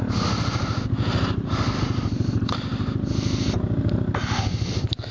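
Motorcycle engine running under throttle while the bike is ridden through soft sand, with bursts of rushing hiss coming and going over it.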